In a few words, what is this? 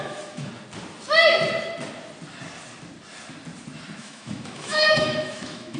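karate shouts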